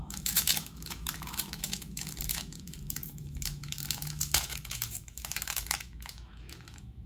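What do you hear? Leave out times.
Foil booster-pack wrapper crinkling and being torn open.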